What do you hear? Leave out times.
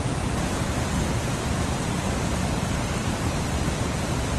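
Mountain waterfall.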